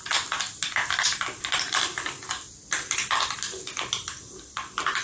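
Gas hob's spark igniter clicking in irregular runs of sharp ticks while a burner is being lit.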